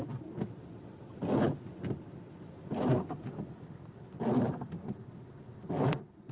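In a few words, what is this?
windshield wiper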